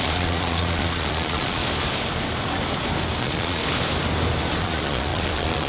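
Steady outdoor background noise: an even rushing with a low rumble underneath, with no distinct events.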